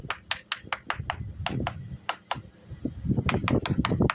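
Knuckles rapping quickly and evenly on a fibreglass boat hull bottom, about four or five sharp taps a second. This is a tap test that sounds out voids, hollow air pockets under the laminate.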